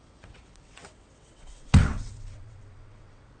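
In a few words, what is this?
mechanical keyboard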